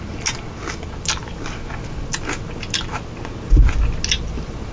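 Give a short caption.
Close-miked chewing of ripe apricot: many soft wet mouth clicks and smacks.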